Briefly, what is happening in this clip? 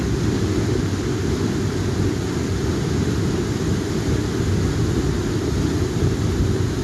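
A tall waterfall plunging into its plunge pool: a loud, steady rush of falling water, heaviest in the low end.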